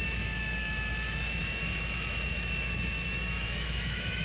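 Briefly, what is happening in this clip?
Miyamae Command Z CZ-9 24V electric deep-drop reel winding in under heavy load, with a 7.3 kg beni-akou rosefish and a 2 kg iron weight on the line from about 1000 m down, at speed setting 13. It gives a steady motor whine that wavers slightly in pitch, over a steady low rumble.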